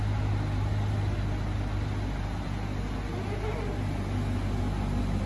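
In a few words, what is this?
car engine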